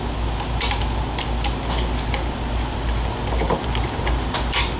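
Scattered light metal clicks and ticks as a binocular head is loosened and worked free from an Olympus BX microscope's dual-head bridge, with a sharper click about a second in and another near the end.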